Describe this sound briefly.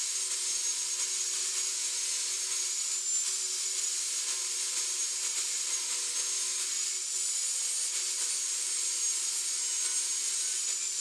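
Portable jobsite table saw running steadily with a constant high motor whine as hardwood boards are fed through the blade, ripped to width and cut to length.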